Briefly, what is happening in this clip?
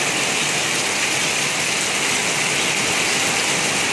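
Heavy rain falling steadily, a continuous even hiss with no breaks.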